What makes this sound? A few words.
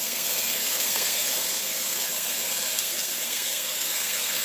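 sizzling pan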